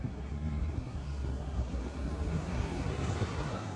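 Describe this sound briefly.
Open-top double-decker tour bus on the move, heard from its upper deck: a steady low engine rumble and road noise with faint squeals.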